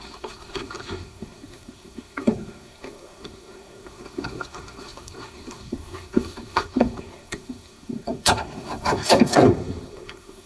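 Handling noises: scattered light clicks and knocks from a screwdriver and hands working on an oil burner's parts, with a short run of louder knocks and rattles about eight and a half to nine and a half seconds in.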